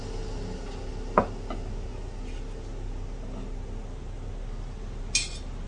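A metal knife and tongs clinking against a ceramic plate while cutting cooked meat: one sharp ringing clink a little under one and a half seconds in, a fainter one just after, and a short bright scrape near the end, over a steady low background hum.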